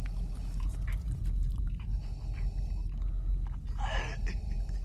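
A man choking and gagging as he is strangled, with a louder rasping gasp about four seconds in, over a steady low rumble.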